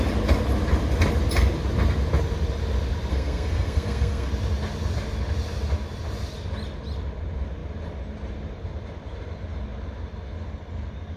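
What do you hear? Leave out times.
JR Freight HD300 hybrid shunting locomotive passing.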